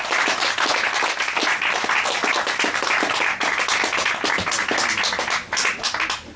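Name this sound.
applause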